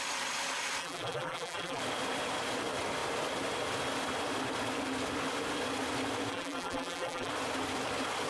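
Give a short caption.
Water rushing through an opened sluice gate onto a homemade steel-drum water wheel, growing steadily louder. Later a steady low hum joins as the wheel turns and drives a belt-driven generator.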